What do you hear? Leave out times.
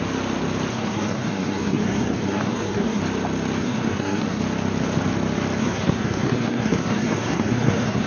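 Small boat's outboard motor running steadily as the boat moves along the river.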